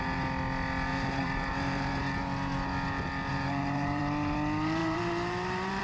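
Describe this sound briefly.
Modified Porsche 911 GT3 RS's 4.0-litre naturally aspirated flat-six with Cup-car-based headers, heard at the exhaust: engine pitch climbs slowly through two pulls under power.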